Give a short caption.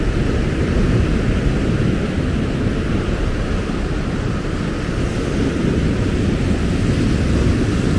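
Wind buffeting the microphone in a dense low rumble, mixed with the wash of ocean surf.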